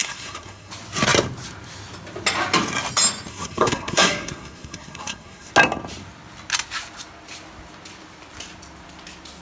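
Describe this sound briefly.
Irregular knocks and clatter of metal parts and wood being picked up and set down, a dozen or so separate hits, over a low steady hum.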